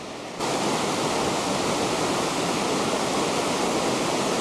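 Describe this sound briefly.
Steady rush of Treasure Falls, a 105-foot waterfall, with no break or rhythm.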